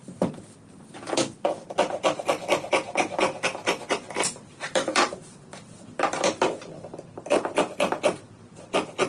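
Dressmaking shears snipping through denim along a paper pattern: a rapid run of crisp cuts, with a short pause about midway.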